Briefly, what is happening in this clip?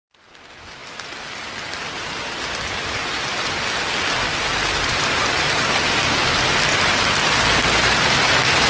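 A steady hiss with scattered faint ticks.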